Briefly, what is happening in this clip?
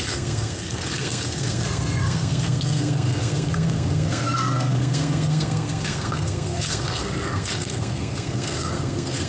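Chicken karahi gravy, with yogurt just stirred in, sizzling and bubbling softly in the karahi over a low flame. A silicone spatula stirs and scrapes the pan, with many small clicks over a low steady hum.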